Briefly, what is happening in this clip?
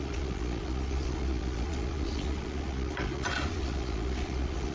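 Chicken pieces frying in a pan over a steady hum, with a few sharp knocks and clatters of a spoon against the pan and the wooden cutting board.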